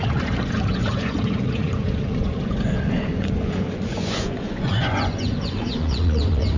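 Seawater trickling and sloshing among shoreline rocks, a steady wash with a low rumble underneath. Partway through comes a brief louder swell, followed by a quick run of small clicks.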